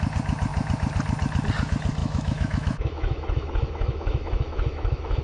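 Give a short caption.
Small engine running steadily with a fast, even chugging beat.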